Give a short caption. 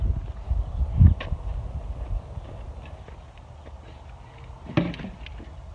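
A metal spade digging into and turning a soil, compost and manure mix in a plastic wheelbarrow.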